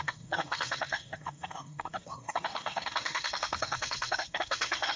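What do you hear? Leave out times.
Waterhen calling.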